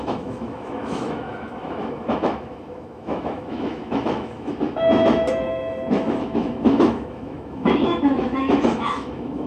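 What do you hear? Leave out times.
Inside an N3000 series subway car: the traction motor whine falls in pitch and fades as the train brakes. Knocks and clatter follow as it draws to a stop at the station.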